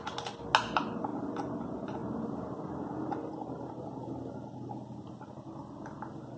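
Hard plastic parts of an outboard tiller throttle grip clicking and tapping as they are handled, with a sharp click about half a second in. Then a steady low rustling of handling that slowly fades.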